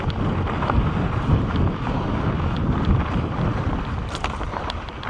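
Mountain bike descending a dirt trail at speed: wind buffeting the camera microphone over the rumble of knobby tyres on dirt. Sharp rattles and clicks from the bike come over bumps, in a cluster about three-quarters of the way in.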